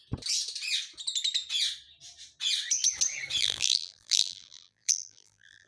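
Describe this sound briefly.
Caged lovebirds chattering: runs of high-pitched chirps and squawks coming in bursts, with a few short dull knocks in between.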